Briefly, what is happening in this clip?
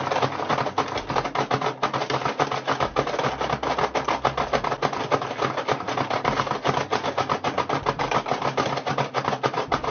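Plastic push buttons of a Paw Patrol pup-racing toy game hammered by hand without pause: a fast, continuous plastic clatter as the two pup figures are driven along their tracks.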